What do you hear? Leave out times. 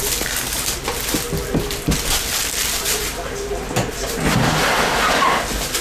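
Plastic shrink-wrap being torn and peeled off a cardboard trading-card box, with crinkling and rustling and scattered clicks of handling.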